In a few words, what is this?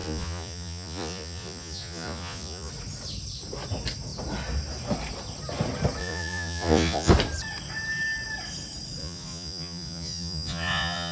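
rooster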